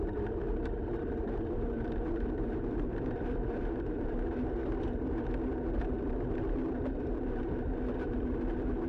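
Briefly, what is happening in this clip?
A small engine running steadily, loud and close, mixed with road and wind noise, with a few faint knocks from bumps.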